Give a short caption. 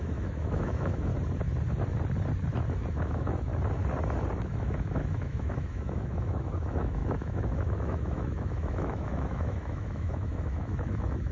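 Wind from a moving car's open window buffeting the microphone.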